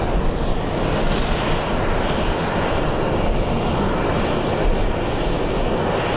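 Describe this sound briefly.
Delta Boeing 737's twin jet engines running steadily as it taxis past close by.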